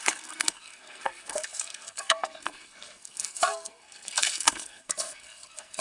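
Ducks and ducklings feeding at their water and food: quick pecking and dabbling clicks with water sloshing, and a few short calls.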